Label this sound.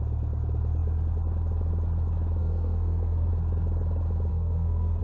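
aircraft engine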